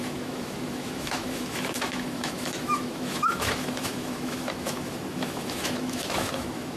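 Young puppies shifting and scrambling on newspaper in a whelping box: scattered crinkles, scratches and taps of paws on the paper, with two short high squeaks from a pup about two and a half to three and a half seconds in. A faint steady hum runs underneath.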